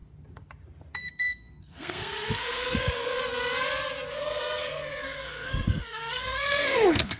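Holy Stone HS170 Predator mini quadcopter taking off: after a few quick beeps, its motors and propellers spin up into a high whine about two seconds in, hold with a wavering pitch while it flies, then wind down and stop near the end. With its propeller blades fitted in their correct positions, it now lifts off.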